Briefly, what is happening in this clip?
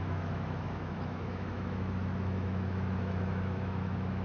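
A steady low drone from a running engine or motor, holding one pitch throughout.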